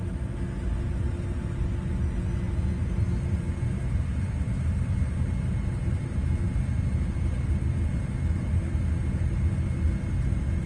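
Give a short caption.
Steady low rumble inside the cabin of a Boeing 787-8 Dreamliner taxiing on the ground, with a faint steady whine on top.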